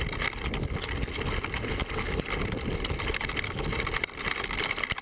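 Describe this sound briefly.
Mountain bike riding down a rocky downhill trail, heard from a camera close to the frame: tyres crunching over stones and loose leaves, the bike rattling and clattering over the bumps, with wind on the microphone.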